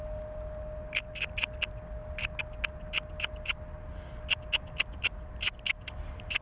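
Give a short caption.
Newly hatched northern mockingbird nestlings begging.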